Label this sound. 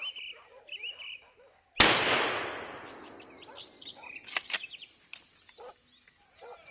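rifle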